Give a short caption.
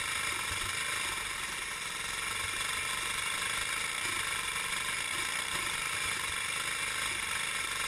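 Racing kart engine running at speed, heard from an onboard camera on the kart.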